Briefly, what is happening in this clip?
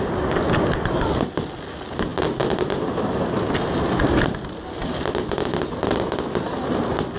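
Fireworks display going off.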